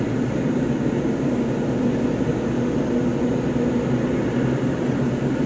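Steady low drone of engine and tyre noise heard from inside a moving vehicle's cabin, with a faint steady hum and no sudden sounds.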